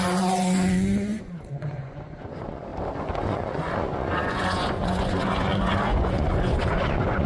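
Race-car engines at full throttle. A Ford Escort accelerates past close by, its pitch rising, and its sound cuts off abruptly about a second in. A second car's engine then builds up and runs hard through the rest.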